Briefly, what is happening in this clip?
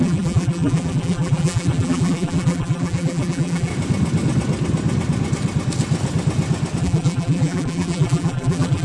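Fishing boat's engine running steadily under way, a fast low putter that keeps an even speed throughout.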